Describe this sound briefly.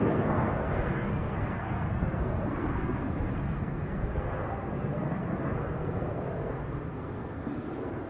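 Boeing 737-800's CFM56-7B turbofan engines at takeoff power.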